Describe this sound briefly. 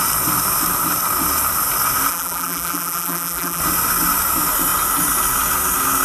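Dental suction in the patient's mouth hissing steadily, with a faint wet gurgle.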